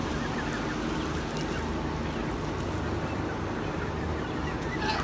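Canada geese flock calling now and then, with one short honk about four and a half seconds in, over a steady low background rumble.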